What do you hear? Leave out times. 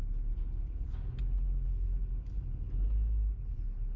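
Car driving: a steady low rumble of engine and road noise, with a few faint clicks.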